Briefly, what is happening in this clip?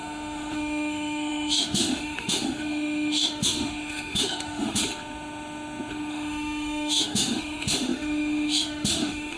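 Pipe end-forming machine running with a steady hum that swells slightly as it works on the pipe. Over the hum, stainless steel pipe sections clink and knock against each other and the tooling, about a dozen sharp clicks in clusters.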